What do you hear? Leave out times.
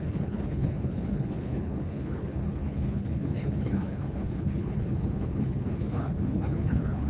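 Steady low rumble and rolling noise of an electric passenger train running, heard from inside the carriage.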